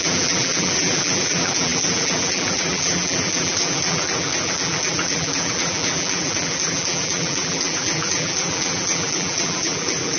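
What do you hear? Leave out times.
Paper bag making machine running: a steady hiss and hum of its rollers and paper feed.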